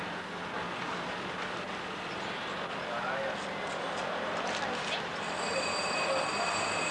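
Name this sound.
vehicle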